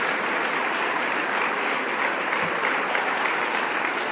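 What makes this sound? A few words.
applause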